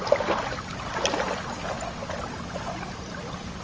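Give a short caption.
Small waves lapping and trickling at the lake's edge in uneven swells, with a few sharp clicks.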